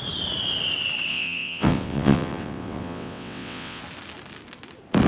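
Aerial fireworks: a long falling whistle for about two seconds, then two sharp bangs of bursting shells with some crackling, and two more loud bangs near the end.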